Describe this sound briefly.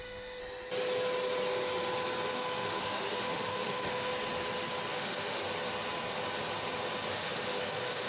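Vacuum cleaner running steadily with a constant whine, its hose nozzle at a woodpile sucking in wasps from their nest.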